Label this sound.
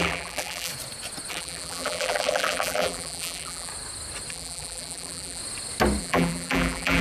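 hammer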